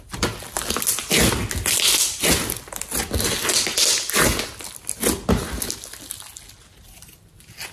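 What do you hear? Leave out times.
Hands squeezing, pressing and kneading a large lump of slime.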